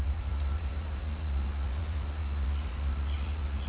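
Van Norman #555 horizontal surface grinder running: a steady low hum with a faint, steady high whine over it.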